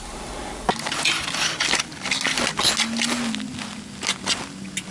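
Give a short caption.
A potentiometer's pins being soldered onto a printed circuit board with a soldering iron and solder wire: faint, scattered crackles and small clicks.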